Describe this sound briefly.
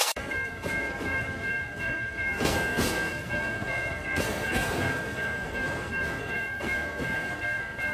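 Autorack freight cars rolling past with clattering wheels.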